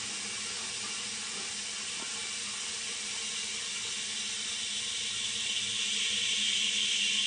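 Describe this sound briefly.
Dauntless high-level plastic cistern refilling through its float valve.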